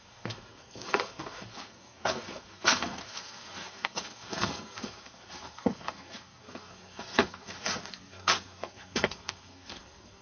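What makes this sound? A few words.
knocks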